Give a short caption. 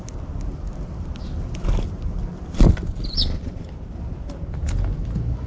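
Eurasian tree sparrows feeding on a wooden board.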